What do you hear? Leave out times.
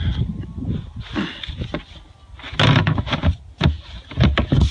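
Hollow plastic knocks and clatter as a scoop is handled in a plastic bucket of cattle cubes and a trash can's plastic lid is pressed down to close.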